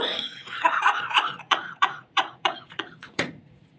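A man laughing: breathy laughter that breaks into a run of short, sharp bursts, about four a second, stopping about three and a half seconds in.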